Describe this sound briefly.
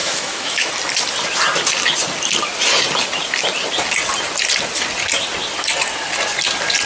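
Two people eating by hand: many small, irregular wet clicks of chewing and lips over a faint steady hiss.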